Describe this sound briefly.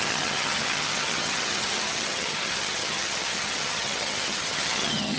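Twin-turbocharged 427 cubic-inch V8 running at full throttle on a chassis dyno through open race pipes, cutting in suddenly and very loud.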